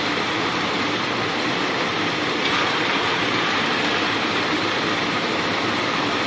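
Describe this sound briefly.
Walnut hulling machine running steadily, a constant loud mechanical din with no breaks.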